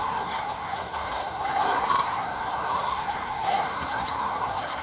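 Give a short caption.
A large flock of common cranes calling, many calls overlapping into a continuous chorus.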